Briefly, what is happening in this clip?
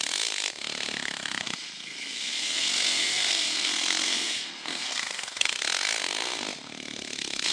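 Yamaha Raptor 660 quad's single-cylinder four-stroke engine revving hard as it is ridden over a motocross track, the engine note rising and falling with several abrupt drops.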